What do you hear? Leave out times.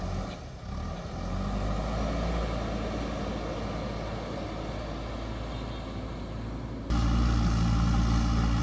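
JCB 3DX backhoe loader's diesel engine running steadily as the machine drives with a loaded front bucket.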